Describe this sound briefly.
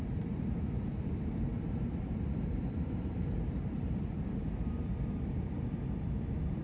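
Steady cabin noise inside an Airbus A320 on final approach: the low rush of engines and airflow, with a few faint steady whining tones above it.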